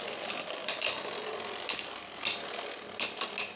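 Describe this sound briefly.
Two Beyblade Burst tops, Cho-Z Achilles and Geist Fafnir, spinning in a plastic stadium: a steady whirring scrape broken by many sharp, irregular clicks as they strike each other and the stadium wall.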